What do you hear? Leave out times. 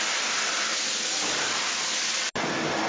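Steady mechanical hiss and hum of a powered-up Mazak VTC 20 BM Plus CNC vertical machining centre.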